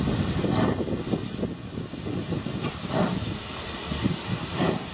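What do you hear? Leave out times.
BR Standard 2MT 2-6-0 steam locomotive starting away with its train.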